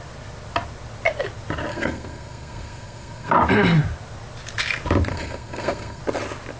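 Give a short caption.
Small plastic and glass condiment bottles handled over a bowl: scattered clicks and knocks of caps and bottles.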